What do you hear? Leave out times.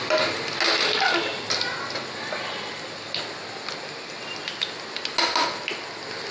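Cumin seeds and dried red chillies sizzling in hot oil for a tadka (tempering), with a steady hiss.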